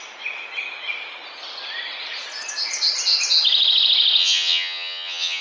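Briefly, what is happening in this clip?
Many small birds chirping and singing.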